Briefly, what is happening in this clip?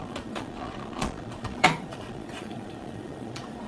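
Light, scattered clicks and taps of fingers handling the plastic and metal parts of a VCR's tape-loading mechanism while refitting the rubber loading belt onto the motor pulley.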